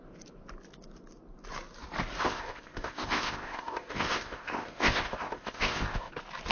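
Snowshoes crunching and compressing snow with each step, in a steady walking rhythm of about one step a second. The steps start about one and a half seconds in, after a quieter stretch with a few faint light ticks.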